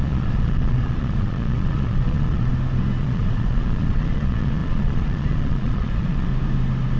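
Steady low mechanical hum of the refrigeration equipment in a walk-in dairy cooler, with one constant low tone.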